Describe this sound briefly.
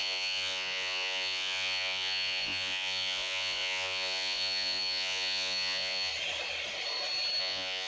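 Electric air blower running steadily with a high whine, blowing air into a large plastic inflatable blue whale as it fills.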